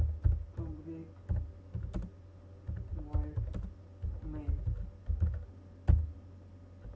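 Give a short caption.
Typing on a computer keyboard: irregular runs of keystrokes with short pauses between them, each keypress a sharp click with a dull thud underneath.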